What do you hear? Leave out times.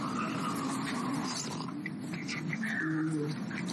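Steady babble of many overlapping voices: a room full of students chatting among themselves while they work on a set question.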